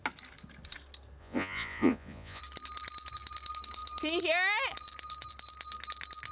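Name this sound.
bell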